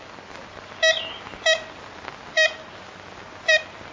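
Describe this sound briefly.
Ivory-billed woodpecker giving its nasal, tin-horn-like 'kent' calls.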